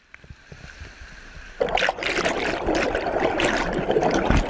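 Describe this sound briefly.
Fast, swollen stream water rushing and churning, heard underwater with splashing and gurgling turbulence.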